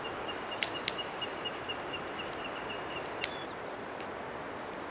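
Birds calling over a steady outdoor hiss: a fast, even series of short high peeps for about three seconds, with higher chirps and a few sharp clicks in the first half.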